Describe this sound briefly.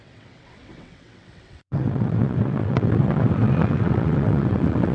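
A quieter low rumble.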